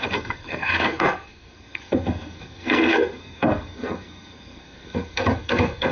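One-handed bar clamps being squeezed tight and a wooden straight-edge shifted on a plywood sheet: irregular rubbing and scraping, with sharp clicks about one and a half seconds in, about three and a half seconds in and near the end.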